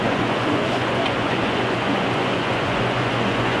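Steady rush of a rocky mountain river running over rapids.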